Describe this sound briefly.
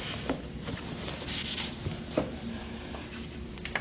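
Chalk writing on a blackboard.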